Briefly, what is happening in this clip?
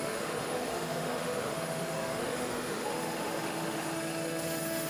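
Spindle of a home-built CNC router running an end mill through an aluminium plate: a steady whine with cutting noise.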